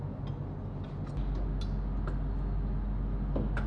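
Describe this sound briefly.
Scattered sharp metal clinks and knocks as a turbocharger is handled and worked onto the exhaust manifold studs, over a steady low hum. The studs are not lining up, so the turbo won't seat.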